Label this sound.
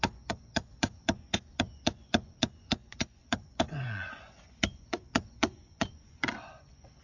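putty knife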